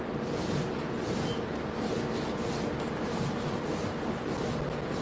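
Paint roller on an extension pole, loaded with wet screen paint, being rolled back and forth over a flat screen panel in repeated strokes.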